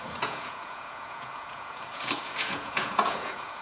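Knife and fork cutting into a crisp-coated cheeseburger on a wooden chopping board: a few light scrapes and clicks of cutlery, most of them in the second half.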